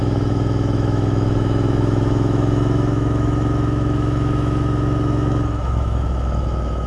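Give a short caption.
Royal Enfield Interceptor 650's parallel-twin engine running under way at steady cruising revs.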